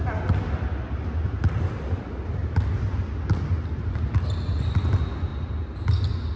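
Basketball being dribbled on a hardwood gym floor, bouncing about once a second. Short, high sneaker squeaks on the court come around the middle and again near the end.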